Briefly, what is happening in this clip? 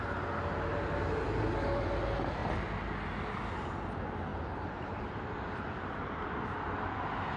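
Steady interstate highway traffic: a continuous wash of tyre and engine noise from vehicles passing at highway speed.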